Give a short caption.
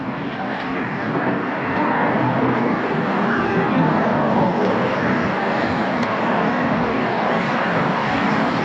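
Steady rushing noise of road traffic passing over the bridge.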